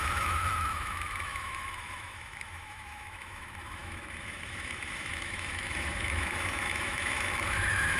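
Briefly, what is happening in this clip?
Wind rushing over and buffeting the camera's microphone during a descent under an open parachute canopy, a steady rumble that slowly swells and eases.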